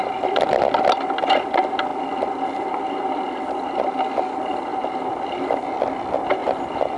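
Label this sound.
electric motor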